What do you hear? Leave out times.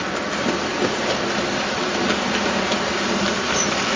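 OO gauge model trains running on the track.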